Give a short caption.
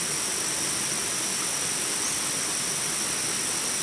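Jungle ambience recording: steady high insect chirring over the even rush of small rapids.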